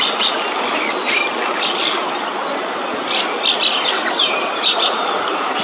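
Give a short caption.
A colony of cliff swallows calling at their mud nests: many short, squeaky chirps, some sliding in pitch, overlapping throughout over a steady background hiss.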